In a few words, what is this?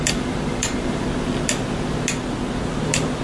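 float switch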